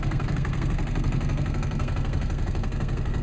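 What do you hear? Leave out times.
Farm tractor engine running close by, a steady run of rapid, even engine beats.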